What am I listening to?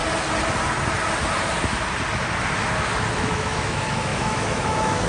Sound effects > Vehicles
Sun Dec 21 2025 (3)
car, highway, road